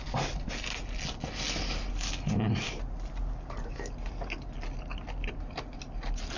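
Close-up mouth sounds of eating bibim-myeon noodles: slurping them in and chewing, with many small wet smacking clicks. A short low vocal murmur comes about two and a half seconds in.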